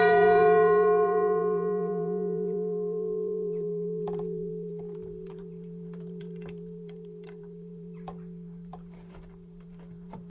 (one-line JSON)
{"title": "Chastre, Belgique - Blanmont bells", "date": "2011-03-13 12:00:00", "description": "Angelus at 12 and the small bell ringing just after.", "latitude": "50.62", "longitude": "4.64", "timezone": "Europe/Brussels"}